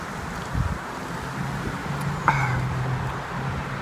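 A man quietly drinking beer, with faint swallowing sounds. A low, steady engine hum from a passing vehicle comes in about halfway through.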